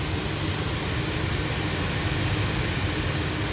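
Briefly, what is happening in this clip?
Steady flight-deck noise of a Boeing 737 on final approach with landing gear down and flaps at 30: an even rush of air over a low rumble, with a faint steady hum.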